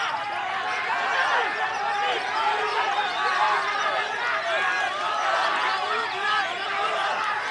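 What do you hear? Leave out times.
A dense, continuous chorus of caged songbirds singing at once, with white-rumped shamas among them.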